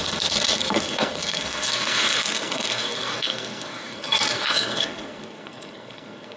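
A fried egg sizzling in oil in a de Buyer Mineral B carbon steel crepe pan, with scattered pops and crackles. The sizzle dies away about five seconds in.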